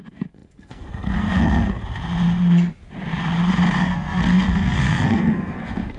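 Poodle growling in play, long rough growls with short breaks about two and a half seconds in and near the end.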